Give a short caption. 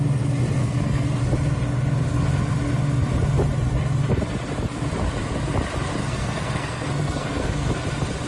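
Diesel engines of harvest machinery running steadily under load, with wind noise on the microphone.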